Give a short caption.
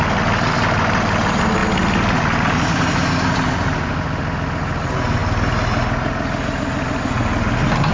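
A few loud knocks and clicks.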